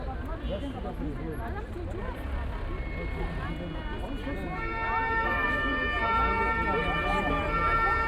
kottbusser damm, trouble - man fighting with police
27.09.2008 16:45
kottbusser damm after skater marathon, huge traffic chaos, two drivers obviously just have had a fight, one is attacking a policemen, which causes him trouble...
27 September, 16:45